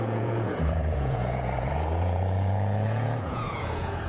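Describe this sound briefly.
First-generation Dodge Ram 250's 5.9-litre 12-valve Cummins turbo-diesel running.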